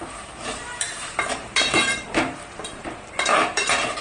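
A spoon stirring and scraping sauces and onion masala around a metal cooking pan, in irregular scrapes and knocks, the loudest a little past three seconds in.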